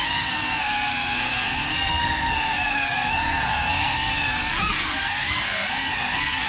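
Motors and ducted propellers of a Cinelog 35 FPV cinewhoop drone whining in flight. The pitch holds steady, dips and swings twice after the middle, and rises again near the end as the throttle changes.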